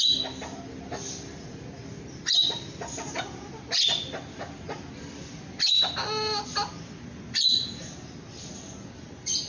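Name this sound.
starling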